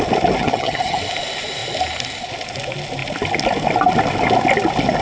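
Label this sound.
water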